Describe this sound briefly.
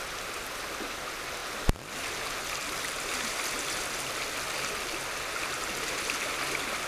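A stream of flowing water rushing steadily.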